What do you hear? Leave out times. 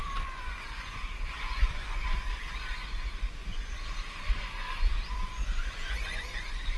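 Several 1/10-scale 4WD electric RC buggies racing on a dirt track, their motors whining and sliding up and down in pitch as they speed up and slow for the corners, over a steady low rumble.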